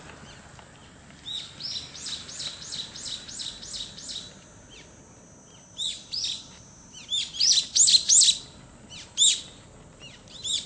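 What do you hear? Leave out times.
Small bird chirping.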